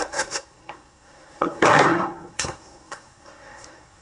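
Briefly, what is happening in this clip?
Knocks and clatter of a hand saw and cuts of lamb being handled on a wooden cutting board.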